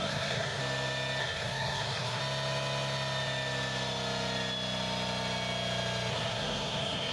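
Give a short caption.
BMW R90/6 air-cooled 898 cc flat-twin engine, freshly top-end overhauled, running at a steady speed on a chassis dynamometer with the rear wheel driving the roller.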